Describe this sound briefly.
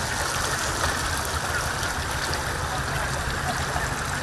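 Muddy water rushing steadily down an urban drainage channel.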